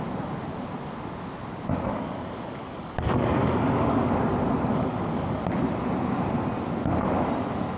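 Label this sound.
fireworks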